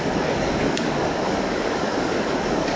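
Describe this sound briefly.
Ocean surf breaking and washing steadily.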